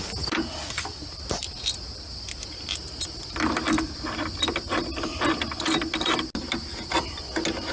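Irregular metallic clicks and clinks of a socket wrench and ratchet working a nut on the steering tie rod of a Case 7140 tractor, fitting the new rod.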